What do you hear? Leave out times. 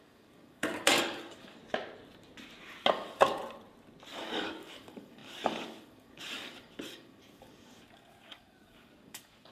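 Knife cutting raw meat on a wooden board.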